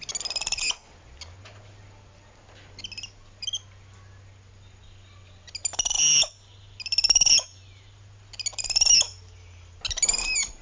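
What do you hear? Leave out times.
Spider monkeys calling.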